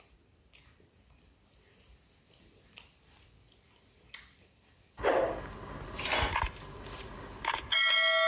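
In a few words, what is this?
chewing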